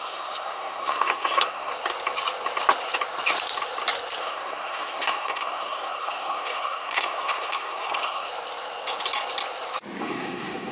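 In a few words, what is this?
handling noise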